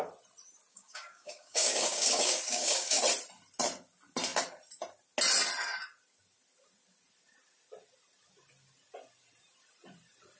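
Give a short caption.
Steel ladle scraping and knocking against a metal kadai while stirring masala powder into a fried onion-tomato base.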